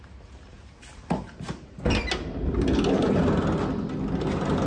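Toyota HiAce sliding door being opened: a sharp click of the handle, then a loud clunk as the door unlatches about two seconds in and rolls open. A few seconds of steady rustling noise follow.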